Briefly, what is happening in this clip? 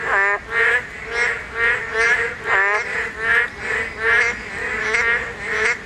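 A breeding-season chorus of Boreal digging frogs (맹꽁이, Kaloula borealis).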